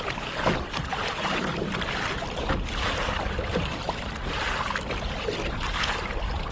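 Sea water splashing and lapping against the plastic hull of a Hobie Passport 10.5 kayak as it moves through light chop, in irregular splashes, with wind rumbling on the microphone.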